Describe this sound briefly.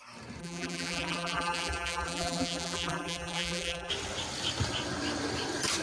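American Flyer toy steam locomotive running on its track: a steady whirring motor with wheels clattering in a rapid ticking rhythm. It begins with a few scattered clicks.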